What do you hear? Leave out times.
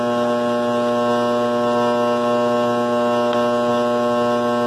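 A roughly 9 MHz high-frequency solid-state Tesla coil running continuously, its flame-like arc burning off a carbon-rod breakout point, giving a steady hum with many overtones.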